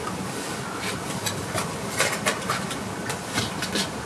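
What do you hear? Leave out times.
Playing cards being handled and set in place, with scattered light clicks and taps.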